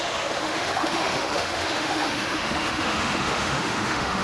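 Storm water rushing steadily down through a roadside drain grating, the drain quite busy with runoff from prolonged heavy rain.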